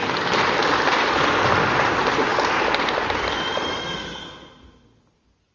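An audience clapping and applauding, dying away about four and a half seconds in.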